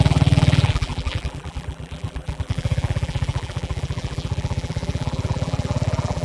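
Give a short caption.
A small engine running with a rapid, even putter.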